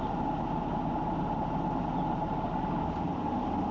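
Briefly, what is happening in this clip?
Steady road noise from a car being driven: engine and tyres droning evenly, with a constant mid-pitched hum and no sudden sounds.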